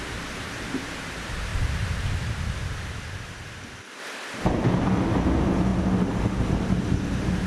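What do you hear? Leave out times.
Thunderstorm: heavy rain falling steadily with thunder rumbling.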